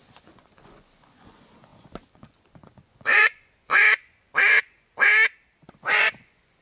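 A duck quacks five times in quick succession, each quack short, loud and close.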